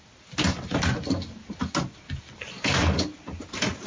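Curtains being pulled open along their rail, a series of irregular sliding scrapes and rustles, the strongest about a second in and about three seconds in.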